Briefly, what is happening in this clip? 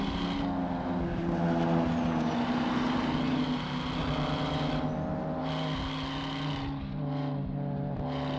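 Sports-car engines at full throttle on a racetrack. Their pitch climbs through each gear and drops at each shift or lift.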